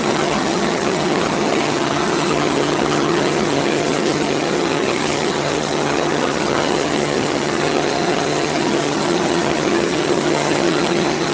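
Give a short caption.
Steady whirring rush of machinery and moving air on an underground subway platform, from a stopped MARTA railcar and the station's fans.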